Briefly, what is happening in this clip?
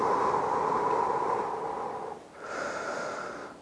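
A man breathing slowly and deeply, audibly in and out, two full breaths.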